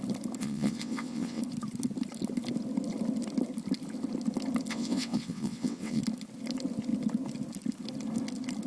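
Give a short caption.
Underwater sound picked up by a camera in the sea.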